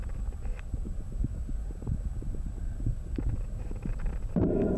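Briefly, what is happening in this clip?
Underwater sound of a swimmer moving through a lake: a low steady rumble with scattered clicks, and several bursts of bubbling gurgle.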